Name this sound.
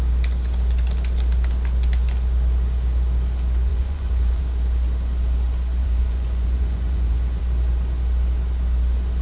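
keyboard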